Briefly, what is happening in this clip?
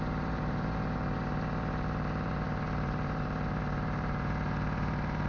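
Cummins V-555 "Triple Nickel" V8 diesel of a 1972 Brockway 358 truck running steadily under way, heard from inside the cab.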